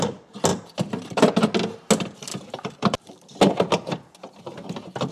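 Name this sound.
window regulator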